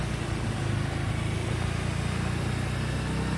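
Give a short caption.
Vehicle engine running steadily as it drives slowly along a gravel track, a continuous low drone with road noise over it.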